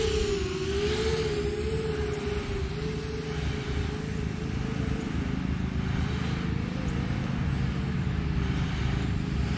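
FPV quadcopter's brushless motors and 4-inch propellers whining as it flies, the pitch wavering up and down with the throttle.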